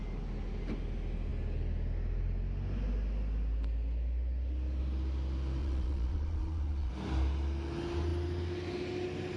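Stadler GTW diesel multiple unit pulling away from a station: a steady low engine rumble with a hum that slowly rises in pitch as it gathers speed. From about seven seconds in, the rolling noise of the passing cars grows louder.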